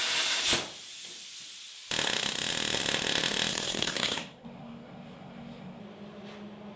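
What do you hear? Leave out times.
Plasma cutter hissing as it cuts steel plate.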